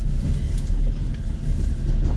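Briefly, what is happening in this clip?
Passenger train running.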